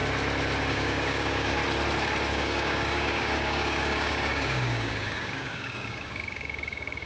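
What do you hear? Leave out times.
Znen Roar 250cc scooter's single-cylinder four-stroke engine idling.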